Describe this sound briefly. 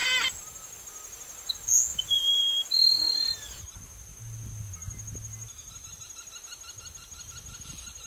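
Birdsong.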